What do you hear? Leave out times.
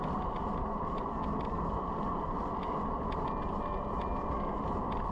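Steady low rumbling noise of a slowly moving car.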